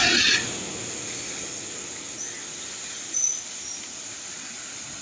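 Steady rushing of a fast-flowing river, opened by a short, loud hissing blast in the first half-second.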